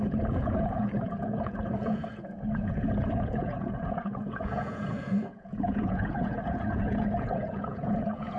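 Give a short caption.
Underwater sound during a dive: muffled water noise over a steady low hum.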